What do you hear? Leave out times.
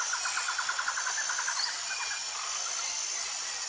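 Outdoor nature ambience: insects trilling steadily at a high pitch.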